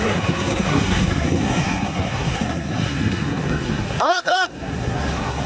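Quad ATV engines running at idle, a steady rough rumble, with a brief high sound that rises and falls about four seconds in.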